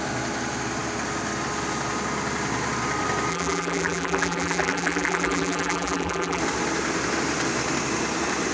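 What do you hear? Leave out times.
Kubota KAR90 rice combine harvester running steadily, its engine and threshing machinery making a continuous hum, with rice grain pouring from its unloading auger.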